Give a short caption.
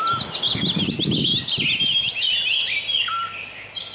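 Garden birdsong, several songbirds singing and chirping together.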